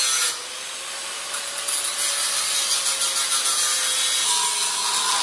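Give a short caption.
Corded angle grinder cutting through steel tack welds.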